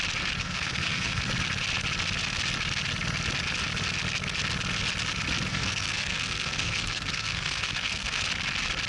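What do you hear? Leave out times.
Motorcycle riding at a steady cruising speed: low engine sound under a constant hiss of wind and road noise on the camera's microphone.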